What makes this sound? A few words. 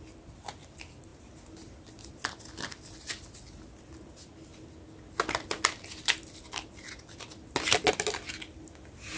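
playing cards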